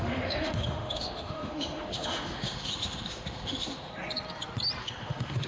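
Basketball dribbled on a hardwood court during live play, with separate, irregular bounces.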